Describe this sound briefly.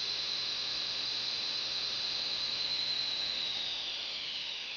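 Zoomie 66 2x72 belt grinder running on its 1 HP TEFC motor under a variable-frequency drive.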